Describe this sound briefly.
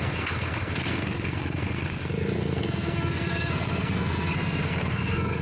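Small motorcycle engines idling and pulling away close by, a steady low rhythmic chugging.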